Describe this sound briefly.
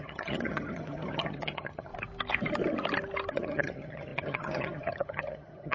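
Water gurgling and sloshing around an underwater camera, with a dense crackle of small clicks and bubbles as the diver swims up toward the surface.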